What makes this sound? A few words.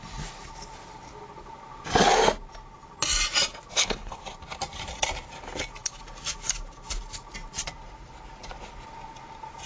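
power tool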